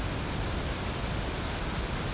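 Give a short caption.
A large waterfall in full flow, white water pouring over rock ledges, makes a loud, steady rushing noise.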